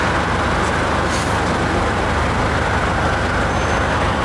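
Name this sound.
traffic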